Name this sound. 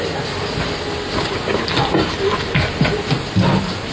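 cutting board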